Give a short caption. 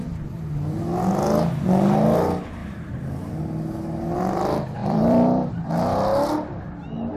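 Drift car's engine revving hard and dropping off again and again as it slides sideways around the cones, with bursts of tyre squeal.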